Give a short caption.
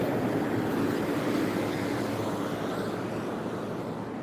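A car driving past on the road close by, its tyre and engine noise fading steadily as it moves away.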